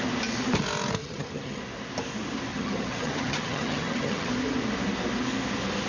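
A steady loud gym din, with a short metallic clatter about half a second in as a loaded barbell is set down on a preacher curl bench.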